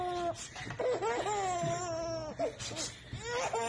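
A six-month-old baby laughing in high-pitched squeals, three of them, the middle one long and wavering.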